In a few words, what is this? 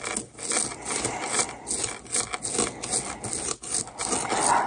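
digging tool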